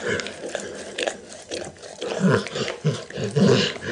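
Pit bull licking a glass bowl close to the microphone: irregular wet licks and slurps mixed with short, low throaty grunts.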